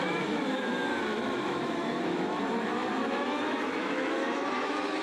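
Racing superbike engines running hard at high revs, the pitch rising and falling as the throttle opens and closes.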